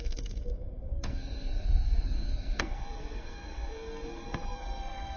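Robot servo motors whirring as a rusty droid moves, a steady mix of tones with two sharp clicks and a slight rise in pitch near the end. Before that, a rapid mechanical clicking stops about half a second in. A low rumble sits underneath throughout.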